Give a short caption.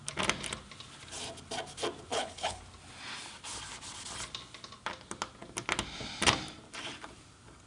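Truck topper T-handle lock being wiped with a cloth and worked with a key: irregular small scrapes and metal clicks.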